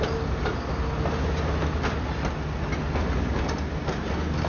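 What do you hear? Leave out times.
Air horn of a pair of EMD GP38-2 diesel locomotives blowing as the excursion train departs: a few short blasts.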